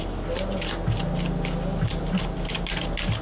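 Light, irregular clicking and rustling, several clicks a second, over a low steady hum.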